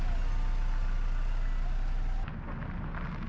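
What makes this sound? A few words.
car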